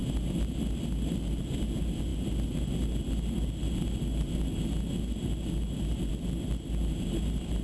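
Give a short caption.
Steady cabin noise of a Boeing 737-200 Advanced in flight: the low, even rush of its Pratt & Whitney JT8D turbofans and airflow, with a thin high whine over it.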